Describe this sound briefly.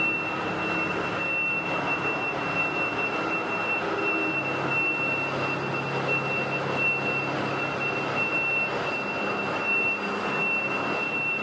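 Kubota DC-70 combine harvester's diesel engine running steadily while the tracked machine moves.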